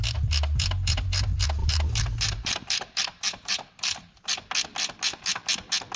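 Hand ratchet wrench clicking steadily, about five clicks a second, with a brief pause about four seconds in, as a bolt is turned during suspension and brake teardown.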